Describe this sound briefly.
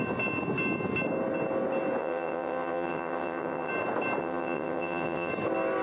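Diesel freight locomotive's horn sounding a series of long and short blasts as the train approaches and passes a grade crossing.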